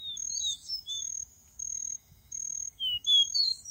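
Caboclinho, a Sporophila seedeater, singing short, descending whistled notes several times. Under it runs a high, steady insect trill that comes and goes in pulses.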